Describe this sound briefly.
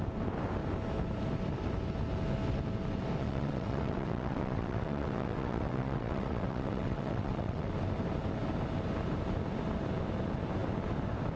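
Single-engine light aircraft's propeller engine running steadily in the take-off climb, with heavy wind rush over the exposed wing-mounted camera. The engine note holds constant throughout.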